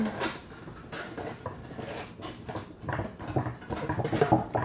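Cardboard box being handled and folded inside out: irregular rustling, scraping and light knocks of cardboard and paper, loudest about four and a half seconds in.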